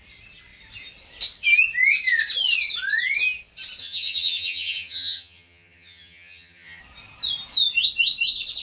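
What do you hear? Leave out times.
Small songbirds singing in bursts of fast, high twittering and warbling.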